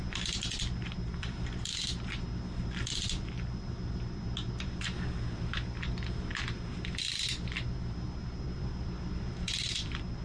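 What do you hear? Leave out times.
Socket ratchet clicking in five short runs of rapid clicks, with scattered single ticks between, as bolts on a VR6 engine's timing-chain components are run down and torqued to spec.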